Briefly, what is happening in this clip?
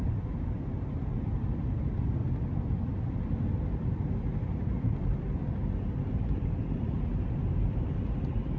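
Car driving along a road: a steady low rumble of engine and road noise, with a few faint clicks.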